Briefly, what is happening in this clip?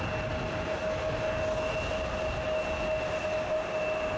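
Jet airliner turbofan engines running with a steady rushing noise.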